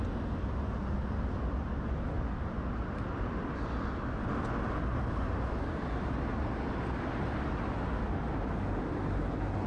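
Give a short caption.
City street ambience: a steady low rumble of vehicle traffic.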